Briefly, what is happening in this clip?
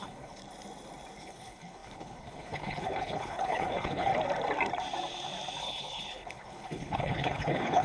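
Scuba diver's breathing through a regulator, heard underwater.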